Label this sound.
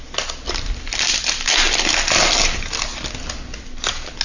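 card pack wrapper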